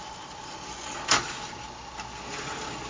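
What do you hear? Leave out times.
Irregular light clicks and taps from model railroad cars being handled and set onto the track by hand, with a few louder clicks spread through.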